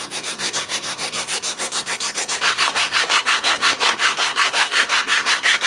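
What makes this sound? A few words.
hand sanding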